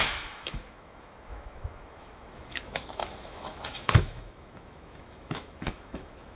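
Dry dead sticks and branches snapping and knocking as a man walks onto and handles fallen deadwood: a string of sharp cracks, loudest just after the start and about four seconds in.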